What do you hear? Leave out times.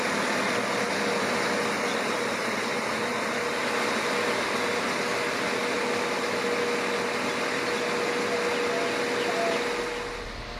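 Northern Class 195 diesel multiple unit running into the station: a loud, steady rumble of wheels on rail and underfloor diesel engines.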